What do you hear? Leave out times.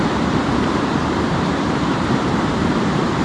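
Steady rushing of a river running fast over rocks and through riffles.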